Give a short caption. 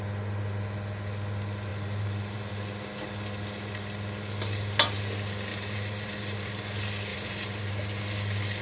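Sliced onions sizzling in hot oil in a steel pot as they fry toward light brown, with a few clinks of a stirring spoon against the pot.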